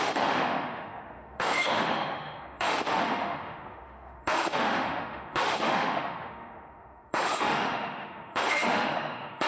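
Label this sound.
handgun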